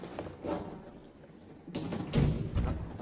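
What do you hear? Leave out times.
Scattered thuds and clicks of handling.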